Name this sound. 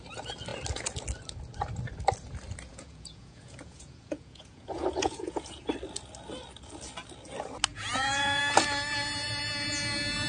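toy excavator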